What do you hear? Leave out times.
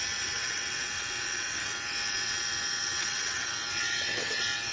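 Philips BT3221/15 cordless beard trimmer running with a steady, even buzz. Its bare blade, with no comb fitted and set to zero, cuts stubble on the chin and neck. The motor is running smoothly.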